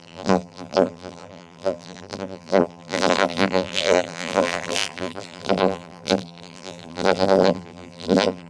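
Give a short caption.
Irregular clicks, knocks and rubbing as a plastic scraper blade is pushed and worked by hand into place on the bottom of a Honda HS snow thrower's housing.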